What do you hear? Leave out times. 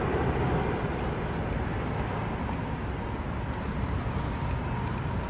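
A formation of display aircraft flying past, heard as a steady engine drone from the ground.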